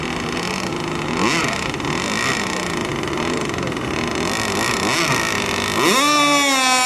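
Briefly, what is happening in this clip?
Radio-controlled racing boat's motor running at speed across the water, its pitch swooping up and down a few times as it turns and passes.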